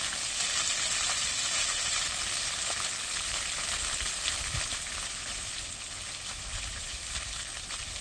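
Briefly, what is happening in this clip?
Plaza fountain's water jets spraying and splashing onto a paved basin.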